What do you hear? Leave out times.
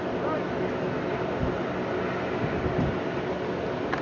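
Steady outdoor background noise.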